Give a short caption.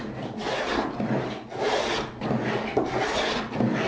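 Dado plane cutting a dado across the grain of a board, in repeated rasping strokes, set for a fairly thick cut.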